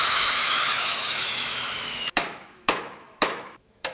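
Handheld electric circular saw cutting a wooden board, a steady whining cut that fades over the first two seconds. Then hammer blows on a timber frame: four sharp strikes about half a second apart.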